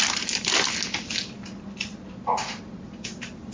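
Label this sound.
plastic bag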